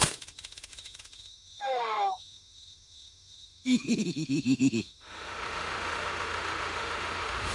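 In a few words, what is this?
electric motor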